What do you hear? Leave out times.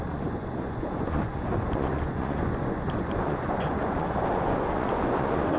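Riding scooter: steady rushing wind on the microphone over the rumble of small tyres rolling on asphalt.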